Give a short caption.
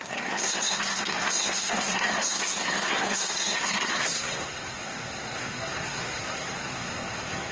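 Water rushing and hissing past a boat under way.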